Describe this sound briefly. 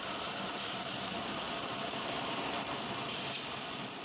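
Hydro-pneumatic double-spindle drilling unit running.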